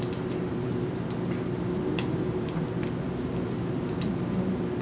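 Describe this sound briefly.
Cooked snow crab leg shells being cracked and picked apart by hand: faint, scattered small clicks and snaps.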